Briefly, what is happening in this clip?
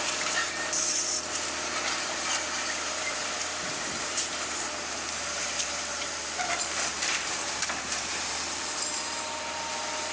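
Bobcat 753 skid-steer loader's diesel engine running steadily under load while it tears through a wooden shed, with repeated cracking and splintering of boards and timber.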